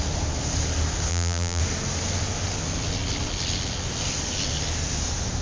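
City street traffic ambience: a steady low rumble of engines and road noise. A hiss swells briefly a little past the middle.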